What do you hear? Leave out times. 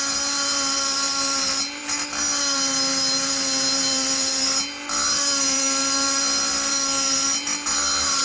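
Handheld rotary tool spinning a small grinding bit in the exhaust port of a two-stroke chainsaw cylinder, a steady high-pitched whine.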